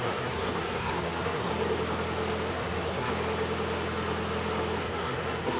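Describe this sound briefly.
Narrowboat's diesel engine running steadily at slow cruising speed: an even, low hum with a hiss over it.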